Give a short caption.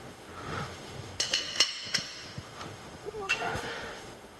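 Steel wrench clinking on the overarm clamp bolts and cast iron of a Kearney & Trecker horizontal milling machine as the bolts are loosened.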